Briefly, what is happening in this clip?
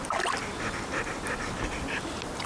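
Dog wading in shallow river water at the bank, the water quietly lapping.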